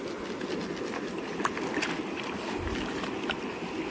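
Shallow creek water running steadily, with a few faint clicks and splashes at the plastic gold pan held in it.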